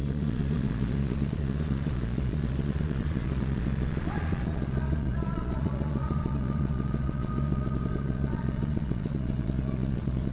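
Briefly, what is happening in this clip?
Vespa PX 150's two-stroke single-cylinder engine running through a DRC Victory racing exhaust, a steady loud exhaust note without a break.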